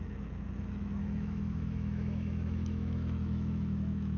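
Nissan 180SX engine running at low revs as the car rolls slowly past: a steady, deep drone that grows a little louder about a second in.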